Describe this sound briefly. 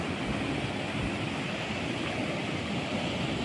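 Surf breaking and washing in shallow water, a steady rush of waves with wind rumbling on the microphone.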